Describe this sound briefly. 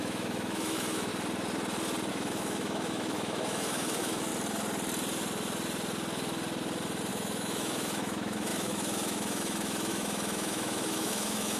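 MTD riding lawn tractor's engine running steadily at constant speed while the tractor tows a trailer loaded with firewood.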